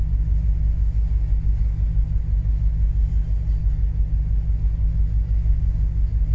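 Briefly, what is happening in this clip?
Steady low rumble of a large container ship under way, its engine and hull vibration carrying through the ship, even in level with no gusts or single knocks.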